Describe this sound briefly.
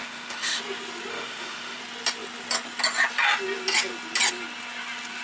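Metal spatula stirring water spinach and tofu in a steel wok, scraping and clinking against the pan at irregular intervals, over light sizzling of the sauce as it thickens. A steady low hum runs underneath.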